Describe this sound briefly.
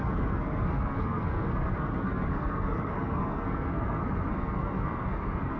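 Car travelling at highway speed: steady road and wind noise.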